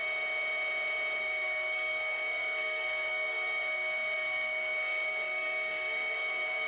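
Steady, high-pitched electrical whine over a lower steady tone and faint hiss, holding an even level throughout.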